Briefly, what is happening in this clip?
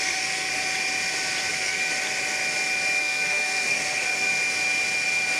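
Multi-blade wet stone-cutting saw of a mosaic cutting machine running steadily with a high whine and water hiss.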